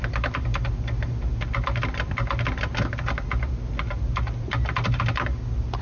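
Typing on a computer keyboard: a quick run of keystroke clicks, several a second, over a low steady hum.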